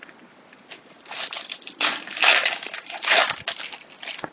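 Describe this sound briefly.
A foil 2017 Bowman baseball card pack being torn open and crinkled in gloved hands.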